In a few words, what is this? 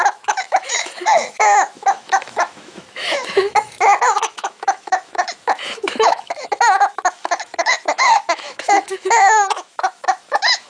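baby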